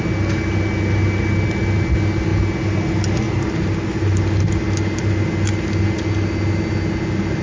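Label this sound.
pliers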